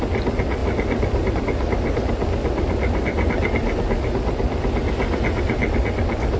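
Steady low outdoor rumble and hiss, with several runs of faint, rapid high-pitched chirps repeating evenly.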